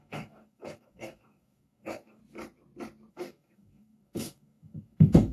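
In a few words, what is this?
scissors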